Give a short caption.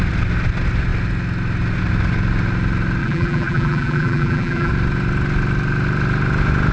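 Yamaha V-Star 950 V-twin pulling away and accelerating through the gears.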